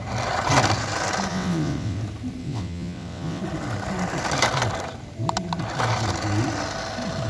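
Small electric motor of a battery-powered toy race car whining as it drives, with a gritty crunch of its wheels over loose gravel about a second in.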